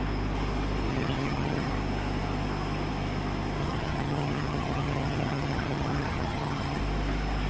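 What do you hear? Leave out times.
Steady hum and hiss of aquarium air pumps and filters running.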